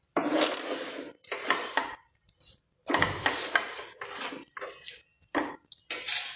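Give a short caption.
A spatula scraping and knocking against a non-stick frying pan in irregular strokes, stirring a thick sesame, peanut and jaggery mixture. A faint high whine comes and goes behind it.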